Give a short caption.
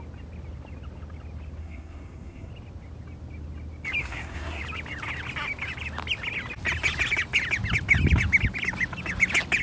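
Young Indian runner ducks calling.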